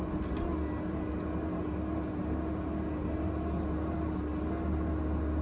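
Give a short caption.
Bobcat E50 mini excavator's diesel engine running steadily with a constant hum, heard from inside the closed cab while the boom and bucket are worked. Its lower tones swell and fade now and then as the hydraulics take load.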